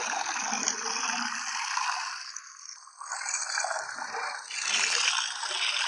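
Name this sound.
running water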